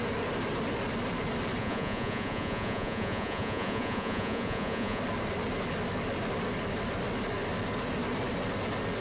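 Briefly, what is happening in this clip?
Steady, loud engine drone of a rail vehicle running along the track, unchanging throughout.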